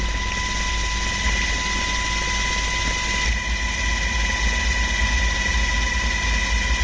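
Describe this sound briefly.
Sikorsky H-60 helicopter heard from inside the cabin in flight.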